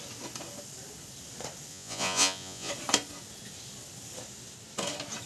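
Steel slotted skimmer clinking and scraping against a kadhai while lifting fried shakarpara out of hot oil, over a soft fizz of the oil. Sharp clinks come about two and two and a half seconds in, and again near the end.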